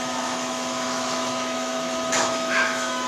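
Steady electric hum inside an Otis hydraulic elevator cab, a low drone with several steady whining tones over it, with one short faint sound about two and a half seconds in.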